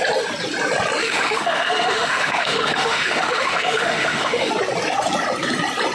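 Shallow stream trickling and splashing over rocks, with small splashes and clicks as a hand moves berries about in the running water.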